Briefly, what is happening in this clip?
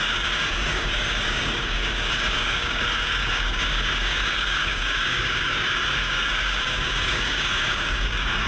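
ATV riding at road speed: steady engine rumble under loud wind rush on the microphone.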